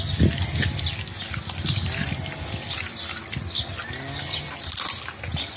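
Doberman pinscher eating from a stainless-steel bowl, with repeated wet chewing and licking clicks and a sharp clack about four and a half seconds in.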